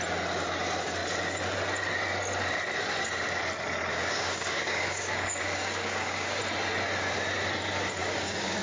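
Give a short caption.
1/16-scale radio-controlled model tanks running.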